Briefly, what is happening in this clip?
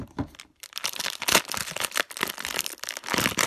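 Plastic wrapper of a trading-card value pack being torn open and crinkled by hand, in bursts of rustling and crackling with short pauses between.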